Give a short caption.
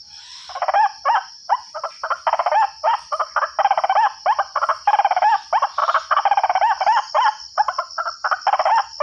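White-breasted waterhen (ruak-ruak) calls played as a lure through a small horn loudspeaker.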